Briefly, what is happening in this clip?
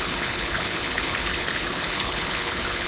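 Small fish frying in hot oil in a pan: a steady sizzle with fine crackling throughout.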